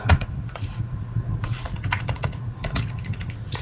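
Typing on a computer keyboard: a run of irregular key clicks, with a low steady hum beneath.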